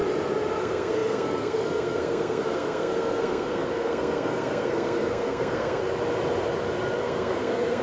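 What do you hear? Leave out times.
Ezh3 (Em-508T) metro train running in a tunnel, heard from inside the car: a steady loud rumble of the running train.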